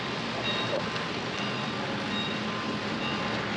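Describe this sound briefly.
Model trains running on a layout, a steady rolling rumble.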